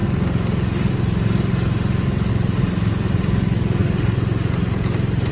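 Motorcycle engine running steadily while riding slowly, a low even hum.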